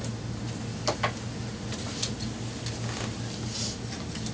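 Steady low room hum, with a few soft clicks and rustles from a paperback book's pages being handled as the reader looks for his place.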